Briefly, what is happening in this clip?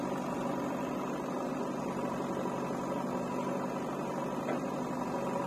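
JCB 3DX backhoe loader's diesel engine running steadily as the machine manoeuvres.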